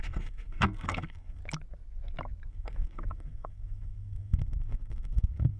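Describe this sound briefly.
A camera plunged into a fish tank.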